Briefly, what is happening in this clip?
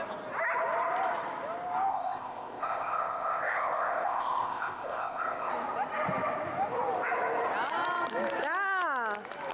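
Dogs barking and whining again and again, with the murmur of people talking in the background.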